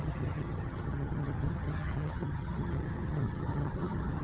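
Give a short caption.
Steady low rumble of a moving car's tyres and engine, heard from inside the cabin.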